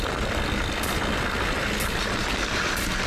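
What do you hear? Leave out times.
Steady rushing noise of a mountain bike rolling along a dirt singletrack, with wind rumbling on the microphone.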